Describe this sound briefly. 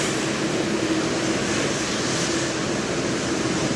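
Steady low drone of a passing Great Lakes freighter's engines, heard over a constant wash of river water and wind noise.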